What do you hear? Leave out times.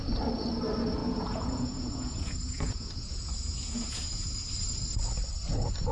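Steady high-pitched chorus of night insects such as crickets.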